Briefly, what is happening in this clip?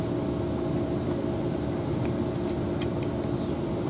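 Cats crunching dry kibble from plastic trays: scattered small crisp clicks over a steady low hum.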